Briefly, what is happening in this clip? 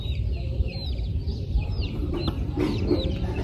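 Chickens clucking now and then under a near-constant run of short, high peeps from chicks.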